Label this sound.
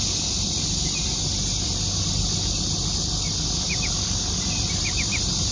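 ambient noise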